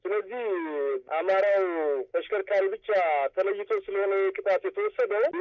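Speech only: one person talking continuously in Amharic, with a thin, phone-like sound.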